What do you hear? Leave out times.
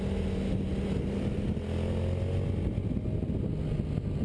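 Go-kart engine running hard under the driver, heard from a camera mounted on the kart, its pitch repeatedly climbing as the throttle is opened and dropping as it lifts.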